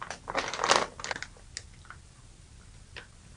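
Plastic crinkling and rustling as a gloved hand handles mustard-leaf kimchi on a plate, with a dense burst about half a second in and a few light ticks after.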